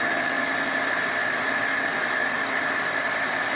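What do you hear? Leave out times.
Kearney & Trecker milling machine taking a face-mill pass across a cast iron straight edge casting: a steady, loud machine and cutting noise with high ringing tones that holds evenly throughout.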